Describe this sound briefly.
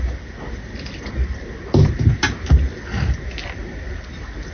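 Hands mixing wet pizza dough in a bowl as water is added a little at a time: irregular soft squelches and dull knocks.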